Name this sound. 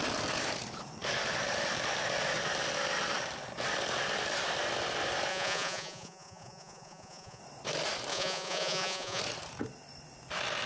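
fillet knife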